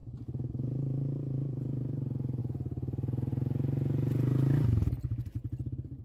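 Small motorcycle engine running steadily and growing louder as the bike comes down a dirt trail and passes by. About four and a half seconds in, the note drops away. Near the end a louder, closer engine sound cuts in abruptly.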